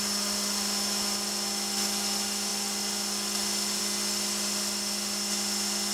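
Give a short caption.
Gorton 0-16A Super Speed mill spindle running at its top speed of about 12,000 RPM with a 1-1/4-inch router bit on a roughing pass in Claro walnut, a steady high-pitched whine. A shop vac runs steadily alongside to catch the dust.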